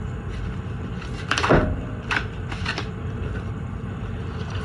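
A thick double deck of oracle cards being shuffled by hand: soft scattered clicks and rustles of card stock, with one sharp, much louder slap about one and a half seconds in.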